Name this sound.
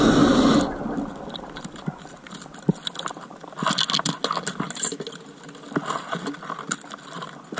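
scuba bubbles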